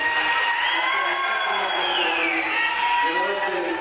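A crowd cheering and shouting, with one long high-pitched cry held over it that rises about a second in and falls away past the middle.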